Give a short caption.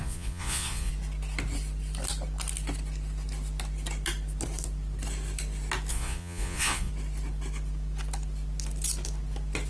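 Thin wooden pieces of a ROBOTIME Owl Pen Holder puzzle kit being handled and fitted together: irregular faint clicks and taps, a dozen or so, with a few short scraping rustles.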